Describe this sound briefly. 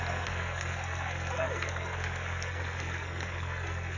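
Audience applauding steadily.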